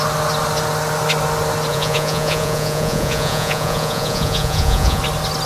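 Outdoor ambience: a steady distant hum at a few fixed pitches, with faint short high chirps scattered through it.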